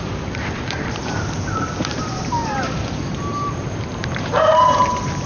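Animal calls: several short squeaks that slide up or down, then a louder, rougher call about four and a half seconds in. A sharp click about two seconds in.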